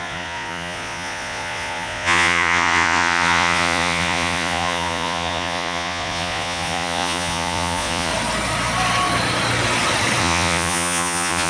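Intercity coaches running and moving around a rain-wet bus terminal: a steady wash of engine noise and wet-road hiss that starts abruptly about two and a half seconds in, swelling as a coach passes close near the end. Before that, a quieter stretch with a wavering tone.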